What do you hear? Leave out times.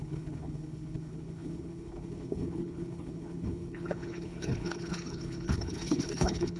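A steady low hum throughout.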